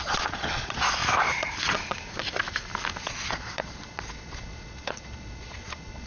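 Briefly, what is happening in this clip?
A small child handling a picture book close to the microphone.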